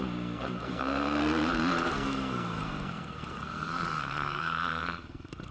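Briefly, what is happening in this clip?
Motocross bike engine heard from on the bike, revving hard and dropping back again and again as the rider accelerates, shifts and rolls off the throttle around a dirt track.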